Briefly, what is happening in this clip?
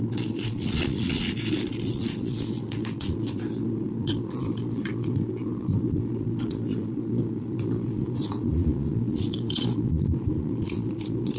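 Plastic Lego bricks being handled and pressed together: scattered sharp clicks and small taps.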